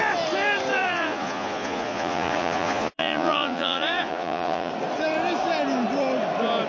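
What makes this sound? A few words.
crowd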